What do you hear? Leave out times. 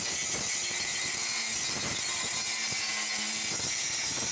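Electric angle grinder with an abrasive disc grinding rust off a bill hook's curved steel blade.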